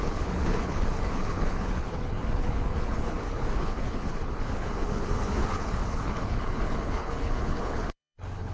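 Wind rushing over the microphone of a moving KTM 250 Adventure motorcycle, with the bike's single-cylinder engine running steadily beneath it. The sound drops out for a moment near the end.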